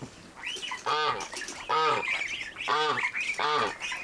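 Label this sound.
goose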